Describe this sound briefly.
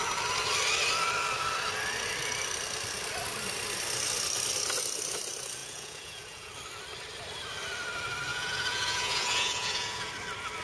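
Electric motors and gearboxes of RC scale 4x4 crawlers whining, the pitch rising and falling as the throttle is worked. A few louder bursts of hiss come and go.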